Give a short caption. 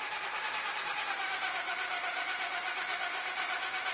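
Electric drill whining as it spins a Model T Ford engine over with the head off, working the valves, springs and lifters up and down.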